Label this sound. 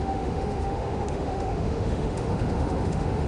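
wind and fire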